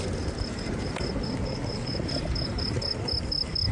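Cricket chirping in an even, rapid pulse that starts about a second in, over a low rumble from the moving bicycle. A single sharp click comes just before the chirping begins.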